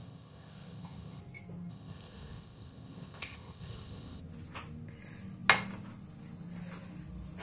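Steel kitchenware clinking: a small steel mortar being emptied into a steel mixing bowl, with a few scattered sharp clinks, the loudest a little before five and a half seconds in.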